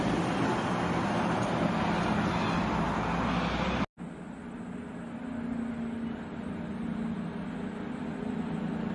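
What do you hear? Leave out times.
Heavy cab-over diesel truck engine running as it approaches along a street.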